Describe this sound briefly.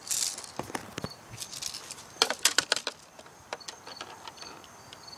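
A scatter of clicks, knocks and rattles from handling.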